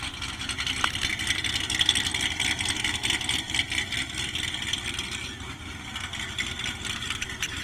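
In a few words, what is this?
car exhaust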